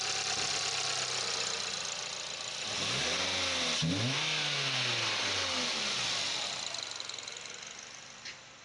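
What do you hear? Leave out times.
2010 Suzuki Kizashi's 2.4-litre four-cylinder engine on a test run, idling steadily.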